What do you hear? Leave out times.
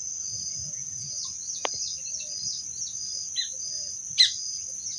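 Birds chirping in short, scattered calls over a steady, high-pitched insect hum.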